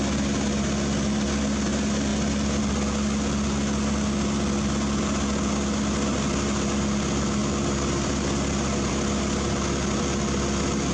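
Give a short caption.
Cessna 152's four-cylinder Lycoming engine and propeller running steadily at cruise power, heard from inside the cabin, with a steady rush of air over the airframe.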